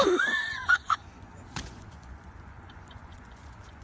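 A short cry that rises and falls in pitch, followed by a few sharp clicks.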